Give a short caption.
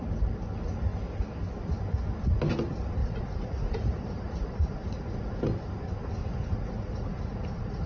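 Steel spoon clinking against a stainless steel curry bowl and plates as curry is served, a few scattered clinks and ticks.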